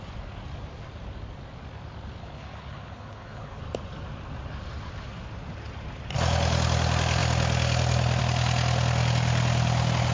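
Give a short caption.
Cessna 172's single piston engine and propeller at full power on the takeoff roll and climb-out.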